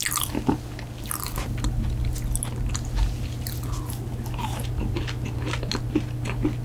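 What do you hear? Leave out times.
Close-miked chewing of soft-baked protein cookies: bites, crumbly crunches and wet mouth sounds come irregularly, with a few louder crunches scattered through.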